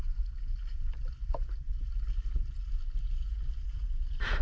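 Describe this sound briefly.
Muffled underwater noise from a camera while snorkeling: a steady low rumble with scattered clicks and crackles.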